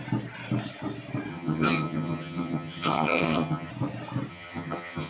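Metal ladle scraping and clinking against a cooking pan as thick dal is stirred, with the loudest clatter about three seconds in.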